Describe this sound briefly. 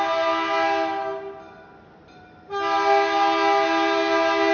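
Diesel freight locomotive's multi-chime air horn (the lead EMD GP40's P3 horn) sounding the grade-crossing signal: two long blasts, a short one and a final long one. After the horn stops, the locomotives' engines rumble and the wheels clack over the rail joints as the train rolls through the crossing.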